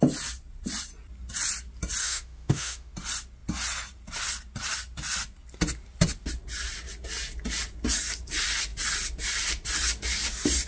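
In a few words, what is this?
paintbrush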